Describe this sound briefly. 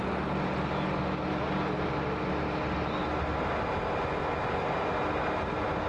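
Steady engine drone with held hums in it.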